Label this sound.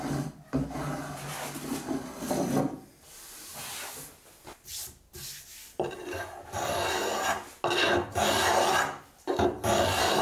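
hand tool on wood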